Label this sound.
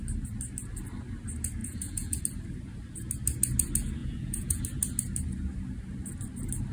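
marker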